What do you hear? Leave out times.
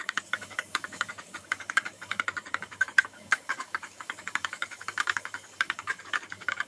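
Metal spoon beating raw eggs in a ceramic bowl.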